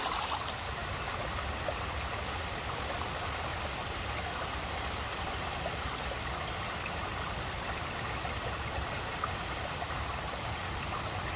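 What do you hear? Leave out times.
A shallow creek running and trickling over stones.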